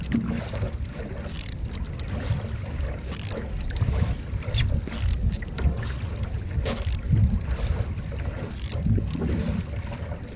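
Canoe paddle strokes splashing and dripping in the water, roughly once a second, over a steady rumble of wind on the microphone.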